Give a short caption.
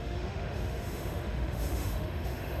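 CSX freight train of autorack cars rolling steadily past a grade crossing: a continuous loud rumble of steel wheels on rail.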